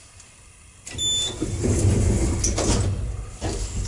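Automatic sliding doors of a small passenger lift closing: a short high beep about a second in, then the door operator and panels running shut with a low rumble and a few knocks as they close.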